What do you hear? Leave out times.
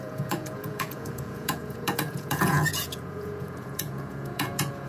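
A steel spoon stirring sliced onions and green chillies in oil in a large aluminium pot, scraping the bottom, with sharp clinks of the spoon against the pot's sides.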